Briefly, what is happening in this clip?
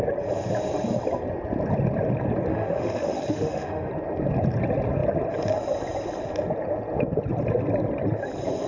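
Scuba regulator breathing underwater.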